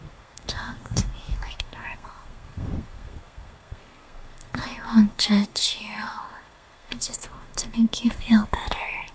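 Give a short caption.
A woman whispering close to the microphone in short, broken phrases, which the recogniser did not catch as words.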